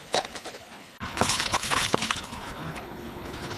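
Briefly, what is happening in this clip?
Car tyre crushing plastic cups and a bottle of soft drink.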